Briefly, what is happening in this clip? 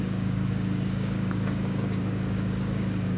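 A steady low machine hum, with a few faint clicks from pliers twisting tie wire.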